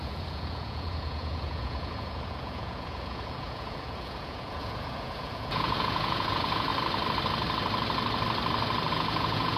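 A low rumble, then about halfway through a louder steady mechanical drone with a humming tone sets in.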